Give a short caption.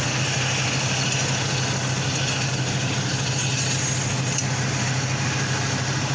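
Twin-head gas roofing torch burning steadily, a constant rushing noise with a low hum underneath. Its flame is melting the underside of an APP modified-bitumen membrane as the roll is torched down and fully bonded.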